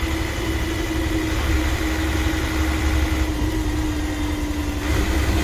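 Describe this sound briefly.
Dennis Trident double-decker bus's Euro 2 diesel engine and driveline heard from the upper deck while under way: a deep steady rumble with a droning whine that holds.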